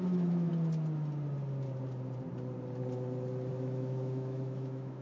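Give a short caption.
Citroën Saxo's engine heard from inside the cabin while driven hard.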